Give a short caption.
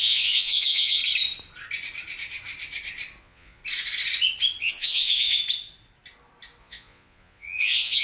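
Caged cucak cungkok singing loudly in high, sharp bursts, its typical 'tembakan' shots. Short calls alternate with longer, rapid rattling trills and come in quick succession with brief gaps.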